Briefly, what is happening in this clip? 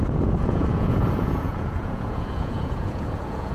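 Steady wind noise buffeting a microphone moving at road speed, with road noise underneath.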